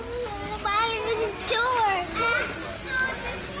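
A young child's high-pitched voice, talking or vocalizing without clear words for about three seconds, then trailing off near the end.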